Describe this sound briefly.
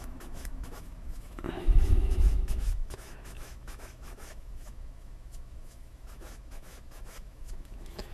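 A sanding stick scraping over a small plastic model-kit part in quick, scratchy strokes, cleaning up the part.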